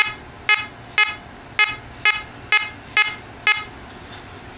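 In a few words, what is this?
metal detector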